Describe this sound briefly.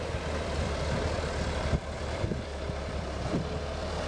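Bobcat A300 skid-steer loader's diesel engine running steadily as the machine shoves a heavy log onto a pile.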